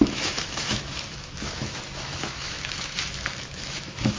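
Stiff plastic wrapping crinkling and crackling as it is handled and pulled at, with one sharp click near the start. The plastic is tough and resisting being torn.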